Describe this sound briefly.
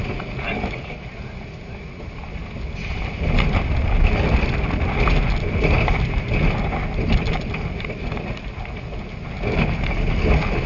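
Steel mine-train roller coaster running its course, heard from the front car.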